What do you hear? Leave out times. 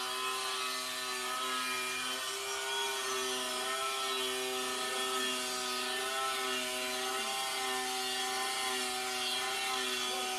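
A power tool's motor running steadily at a constant pitch, with a hiss over it.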